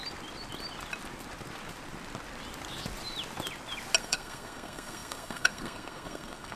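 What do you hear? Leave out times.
Small birds chirping repeatedly around an open wood fire, with a few sharp crackling pops from the embers.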